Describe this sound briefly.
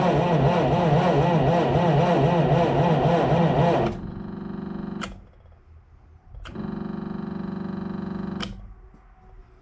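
A Hercules ZXB four-cylinder flathead engine being cranked by its electric starter.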